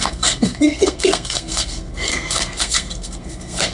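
A tarot deck being shuffled by hand: a quick run of card clicks in the first second or so, then softer card handling, with one sharp snap near the end.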